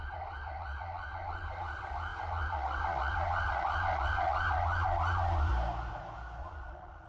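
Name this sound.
siren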